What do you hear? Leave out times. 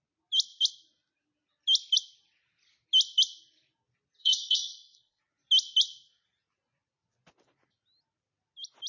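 Quail (chinga batair) calling.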